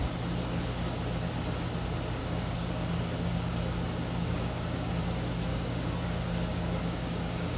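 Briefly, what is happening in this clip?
Steady low electrical or mechanical hum with a constant hiss over it, unchanging throughout.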